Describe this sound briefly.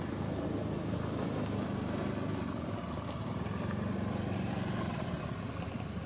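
A motor engine running.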